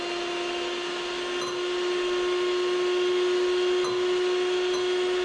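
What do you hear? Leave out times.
Russell Hobbs electric hand mixer running on its slowest speed, its beaters whisking egg in a glass bowl.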